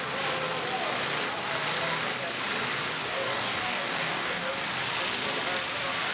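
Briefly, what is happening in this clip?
Several V8 demolition-derby cars' engines revving hard, pitch rising and falling over and over as the cars ram and push against each other, with occasional knocks of metal hitting metal.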